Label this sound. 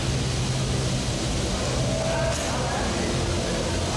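steam whistle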